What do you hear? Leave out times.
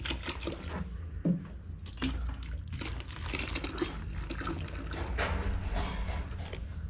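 Wooden stick stirring a frothy liquid-detergent mix in a plastic basin: continuous sloshing and swishing, with many short knocks and scrapes of the stick against the basin.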